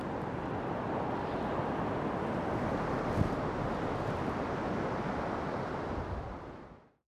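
Steady rush of flowing river water, fading out about six and a half seconds in; after a moment of silence a quieter sound starts to build near the end.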